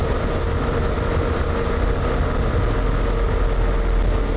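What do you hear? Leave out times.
Motorcycle running steadily at cruising speed through a road tunnel, its engine droning under a loud, steady rush of wind and traffic noise on the microphone.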